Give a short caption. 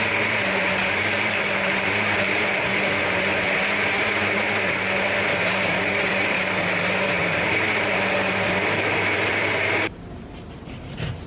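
Personal single-serve blender running on a watery ginger mix: a brief pulse.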